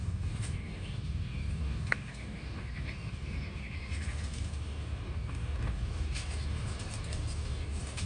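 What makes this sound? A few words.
duck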